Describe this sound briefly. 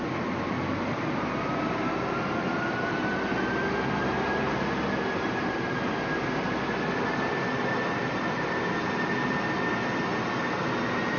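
VW New Beetle 1.8-litre turbocharged four-cylinder (AWV) running in gear on a chassis dyno, held at steady revs with a high whine.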